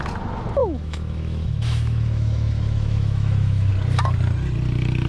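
A motor vehicle's engine idling steadily, with a short falling whine about half a second in.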